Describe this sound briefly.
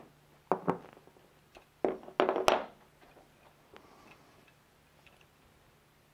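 Scattered clunks and knocks of an AR-15 rifle and metal tools being handled and set down on a workbench.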